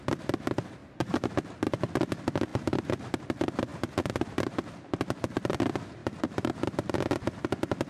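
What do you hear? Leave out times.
Senatore Fireworks aerial display.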